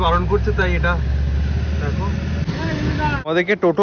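Low, steady rumble of a vehicle engine running, with people talking over it. It cuts off abruptly about three and a half seconds in, and clearer talking follows.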